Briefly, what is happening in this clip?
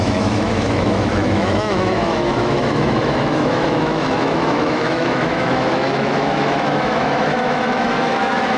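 A field of small dirt-track stock cars running laps together, many engines overlapping, their pitches rising and falling as the cars pass through the turns.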